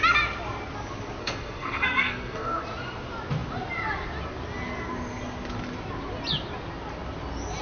Ramenskoye - A nice day.
Childrens play, Sparrows chirp, Wind noise.